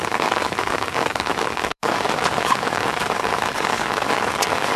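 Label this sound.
rain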